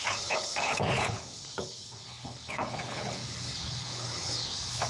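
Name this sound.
power tool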